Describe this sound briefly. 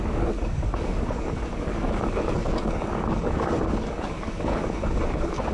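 Mountain bike descending a rough dirt singletrack at speed: wind rushing over the microphone, tyres rolling over dirt and rocks, and a steady stream of knocks and rattles from the bike over the bumps.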